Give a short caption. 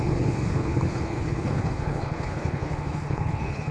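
Motorcycle engine running at a steady pitch while riding, under a continuous rush of wind and road noise.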